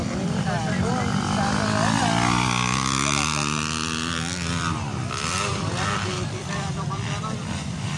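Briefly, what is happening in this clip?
Several 150cc-class motocross dirt bikes racing on a dirt track, their engines revving up and down as riders pass and pull away, pitch rising and falling with overlapping bikes. Crowd voices chatter underneath.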